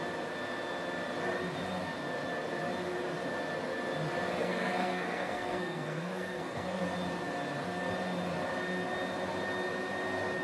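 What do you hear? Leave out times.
A 1988 Oreck XL upright vacuum cleaner running steadily, with a high motor whine over a rushing hiss, as it is pushed back and forth over a rug.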